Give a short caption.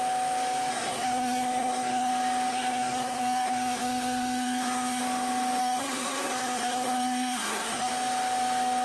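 Multi-spindle CNC mortising machine running, its spindle motors giving a steady whine of several constant tones over a rushing noise as they cut mortises into wooden rails.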